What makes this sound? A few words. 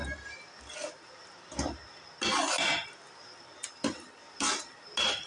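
spoon and pot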